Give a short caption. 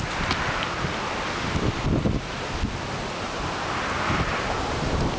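Strong, gusty wind blowing across the microphone: a loud rushing noise with low buffeting that swells and eases with the gusts.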